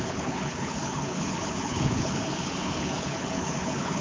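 Electric countertop blender running steadily, its motor whirring as it grinds peanut chili sauce.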